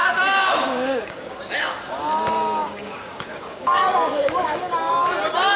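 Voices talking and calling out during play, with the thuds of a football being kicked and bouncing on a hard court.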